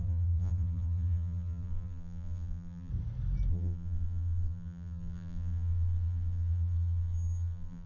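Jeep Wrangler's engine running at low revs as it crawls up a rock ledge. The throttle eases off a little after one and a half seconds in and again near the end.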